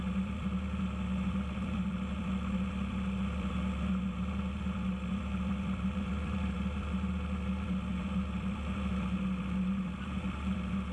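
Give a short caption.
Engine idling steadily at a constant pitch close to the microphone.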